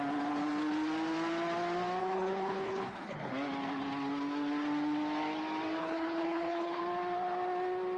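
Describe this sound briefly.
Ford Cosworth 1.5-litre V6 twin-turbo Formula One engine running under load as the car drives off.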